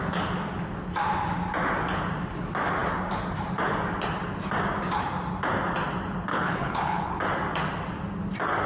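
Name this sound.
table tennis ball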